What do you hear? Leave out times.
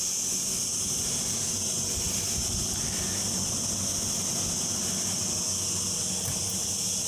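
A continuous high-pitched chorus of insects, steady throughout.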